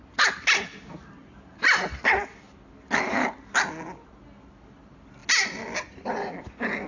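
A small fluffy puppy yapping: a series of short, high barks, mostly in quick pairs with pauses between, and one longer, rougher bark about three seconds in.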